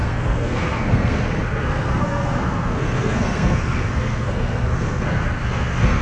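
Ice hockey rink ambience during play: a steady rumbling noise with no single event standing out.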